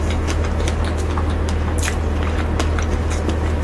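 A person chewing a mouthful of soft strawberry cream cake close to the microphone, with many small mouth clicks and smacks at an uneven pace. A steady low hum runs underneath.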